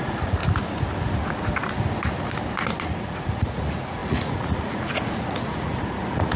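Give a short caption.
Handling noise of a cardboard sound book being repaired: scattered clicks and scrapes as a coin-cell battery holder is pressed into place in its back panel.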